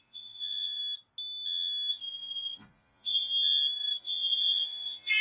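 FireX FADCM smoke and carbon monoxide alarm sounding in test mode: its piezo horn gives long, high-pitched beeps in quick succession, with a brief break about three seconds in. Near the end a louder alarm tone with a lower, fuller sound starts up.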